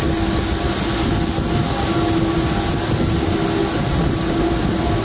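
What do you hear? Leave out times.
A tugboat's diesel engines running steadily under way, heard from the tug's own deck: a constant low drone with a steady hum over it.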